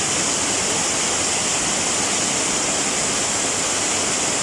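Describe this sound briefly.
Small waterfall splashing in several thin streams down a rock face onto the rocks below: a steady, even rush of water.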